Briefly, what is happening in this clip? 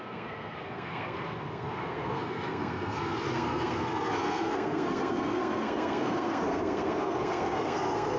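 Boeing 737 jet airliner on final approach with landing gear down, passing low overhead.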